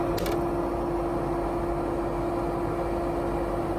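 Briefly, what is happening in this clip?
Small wood lathe running steadily with resin pen blanks spinning on a pen mandrel, a constant motor hum with a held tone.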